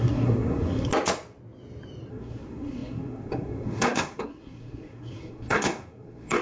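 Senco pneumatic stapler firing staples into wood strips: five sharp cracks spaced a second or two apart, each a quick double snap.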